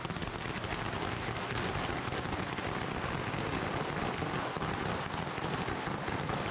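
A long string of firecrackers going off: a dense, continuous crackle that starts abruptly.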